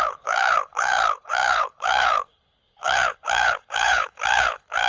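A man imitating a crow's caw with his voice: ten short caws in two runs of five, about two a second, each caw rising and falling in pitch, with a brief pause between the runs.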